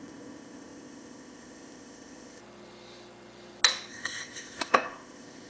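A metal spoon clinking against a stainless steel bowl while chocolate pudding is scraped out. A quiet stretch of faint hum comes first, then a sharp clink about three and a half seconds in, a few lighter taps, and another clink about a second later.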